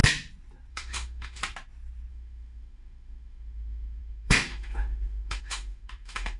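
Two shots from a sub-12 ft-lb BSA Ultra SE air rifle hitting a thick pine decking board, about four seconds apart. Each shot is a sharp crack followed by a few lighter clicks.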